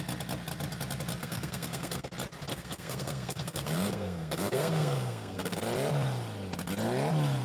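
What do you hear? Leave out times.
A drag race car's engine idling loudly with a fast, choppy pulse.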